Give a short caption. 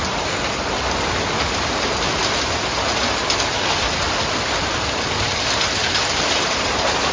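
Steady rain falling during a thunderstorm: an even, unbroken hiss of rain on surfaces.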